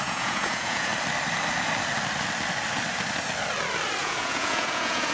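Nico handheld Bengal flare burning with a steady hiss, its tone slowly shifting up and down as the flare is moved about.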